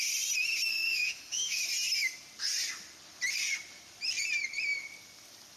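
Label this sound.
macaque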